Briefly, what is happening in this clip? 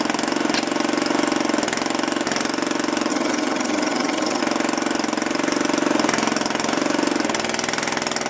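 Small hydraulic digger's engine running steadily while the bucket digs and levels soil.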